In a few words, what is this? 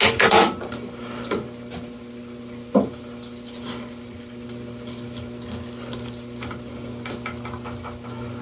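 stringing machine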